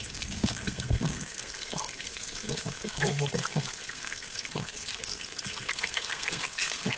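Water pouring and trickling, with many small clicks and knocks.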